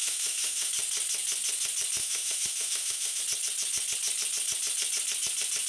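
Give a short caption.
Small model horizontal mill engine, built without piston packing or stuffing box, running steadily at speed. It gives a rapid, even ticking beat over a constant hiss.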